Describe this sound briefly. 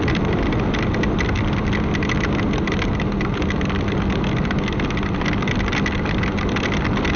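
Motorcycle cruising steadily on a rain-soaked road: a steady engine hum under a loud, even rush of wind, rain and wet-tyre hiss.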